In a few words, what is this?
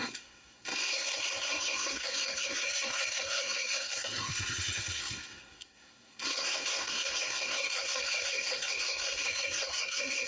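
scooter engine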